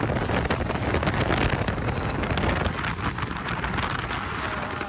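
Wind buffeting the microphone: a loud, uneven rushing rumble.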